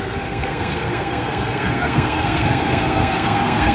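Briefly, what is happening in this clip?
CC 201 diesel-electric locomotive (a GE U18C type) running light at low speed, its engine sound growing louder as it comes close.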